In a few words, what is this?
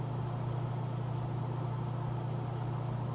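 hum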